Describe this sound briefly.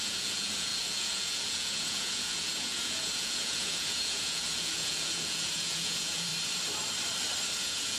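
Steady running noise of a glove dipping production line's machinery: a continuous hiss with a low hum under it, unchanging throughout.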